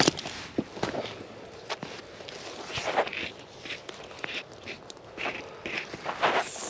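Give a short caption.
Footsteps of a person walking over stone paving and dirt while carrying a garden hose: irregular scuffs and knocks, with the hose and fittings rubbing and bumping.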